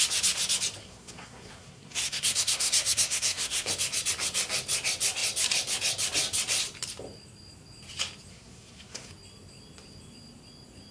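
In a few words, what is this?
sanding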